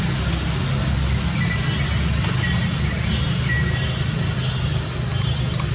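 Steady low rumble with an even background hiss. A few faint, short high chirps come near the middle, and faint ticks come near the end.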